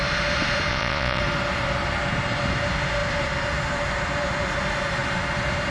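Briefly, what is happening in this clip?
Grain bin machinery running steadily: a loud, even rushing noise with a steady whine that does not change.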